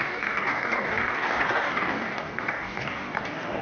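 Table tennis rally: sharp, irregular clicks of the celluloid ball striking bats and table, over a steady hiss of hall noise that eases off midway.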